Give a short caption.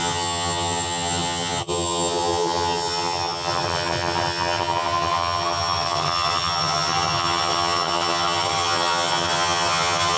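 TS-21 turbostarter gas turbine, run as a small turbojet, running at high power with a steady jet roar.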